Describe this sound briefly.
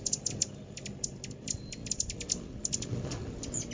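Hummingbirds chattering at a feeder: quick runs of high, dry chip notes that come in bursts and pause.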